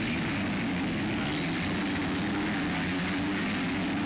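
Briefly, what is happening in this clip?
Motocross bikes' engines running loud and steady as the riders race past on the dirt track.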